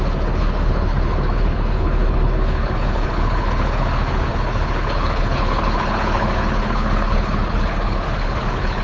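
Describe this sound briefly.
Mercedes-Benz 1829 tanker truck's diesel engine idling steadily.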